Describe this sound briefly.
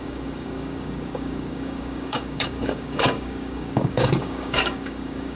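Scattered light clicks and taps of small parts and tools being handled at a workbench.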